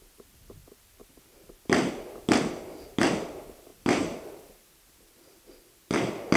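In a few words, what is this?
gunshot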